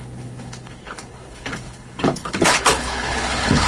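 A tour bus door being opened: a few sharp clunks and knocks about two seconds in, after which outside noise with a steady low engine hum comes in and grows louder.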